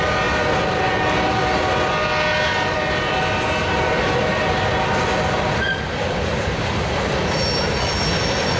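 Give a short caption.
Union Pacific freight train rolling past, a long string of open-top gondola cars giving a steady roar of wheels on rail.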